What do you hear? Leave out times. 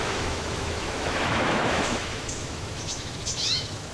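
Ocean surf washing in two swells.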